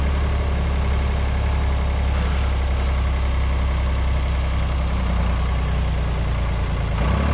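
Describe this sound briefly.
1976 Ford 4600 tractor's three-cylinder engine running as the tractor drives, mostly steady.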